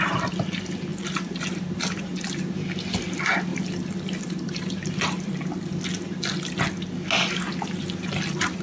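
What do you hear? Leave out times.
Hands kneading and squeezing a wet osbane stuffing in a bowl: scattered soft squelches and clicks, over a steady low hum.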